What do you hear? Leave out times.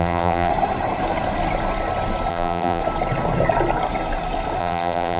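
Underwater sound of scuba divers breathing out through their regulators: a steady, dense bubbling and gurgling of exhaled air.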